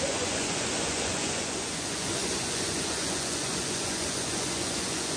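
Waterfall pouring into a rocky plunge pool: a steady, unbroken rush of falling water.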